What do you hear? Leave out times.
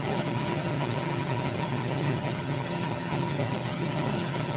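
Steady low machine hum with a few faint steady higher tones over a light hiss, unchanging throughout.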